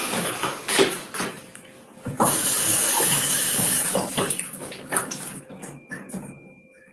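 Kitchen work: dishes and utensils clinking and clattering, with a water tap running steadily for about two seconds near the middle.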